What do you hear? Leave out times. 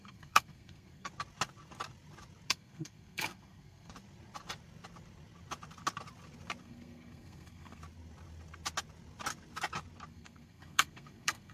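Irregular sharp clicks and snaps of a Tenda F3 router's plastic case being pried open with a thin tool, its snap-fit clips popping loose one by one along the edges.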